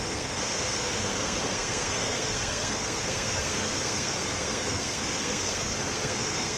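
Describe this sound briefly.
Steady rush of airflow and engine noise on a camera riding on the MAGMA unmanned aircraft's wing in flight: an even, unbroken roar with a strong high hiss.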